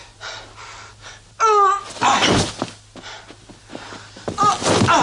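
Two men grappling in hand-to-hand combat practice: a short wavering cry about one and a half seconds in, a heavy thud of a body hitting the mat just after, then grunts and gasping breaths near the end.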